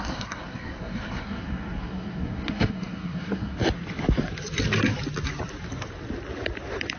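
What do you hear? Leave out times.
Light water splashing from a hooked Gila trout being played at the surface close in, with scattered sharp knocks and clicks of fishing gear being handled.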